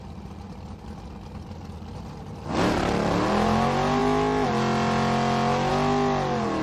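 Car engine idling with a low rumble, then revving up about three seconds in and held at high revs, dipping once and rising again near the end.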